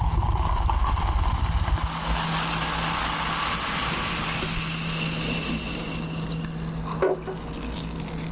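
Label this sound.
pouring liquid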